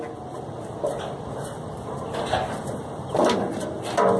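Adjustable wrench clanking against the metal hub of a condenser fan blade while the blade is worked loose from the motor shaft: one knock at the start, then three sharper metallic clinks near the end, each ringing briefly.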